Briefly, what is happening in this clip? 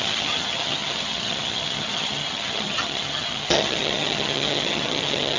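Steady hiss of heavy rain.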